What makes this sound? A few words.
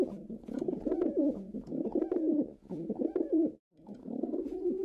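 pigeon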